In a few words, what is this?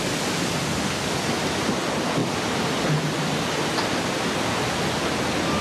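water splash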